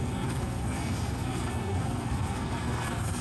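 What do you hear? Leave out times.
Stir-fry sizzling steadily in a wok over a low steady hum, with a metal spatula scraping and clinking against the pan.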